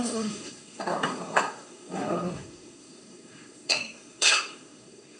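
Plates, glasses and cutlery clinking on a laid dinner table. A few soft knocks are followed by two sharp, ringing clinks about four and four and a half seconds in.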